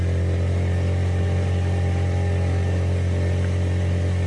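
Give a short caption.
Boat engine running steadily at a constant low pitch, with no change in speed.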